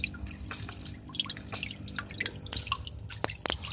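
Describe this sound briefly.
Internal aquarium filter running: water from its outlet splashing and dripping at the surface over a steady low motor hum, with dense irregular clicks throughout.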